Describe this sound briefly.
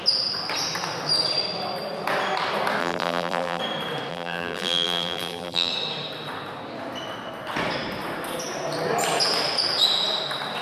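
Table tennis play: the ball clicking off the paddles and bouncing on the table in quick runs of sharp clicks, with indistinct voices talking in the background.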